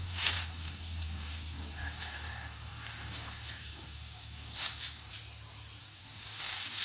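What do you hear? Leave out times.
Chickens and a rooster calling faintly in the background, with three short rustling noises close by.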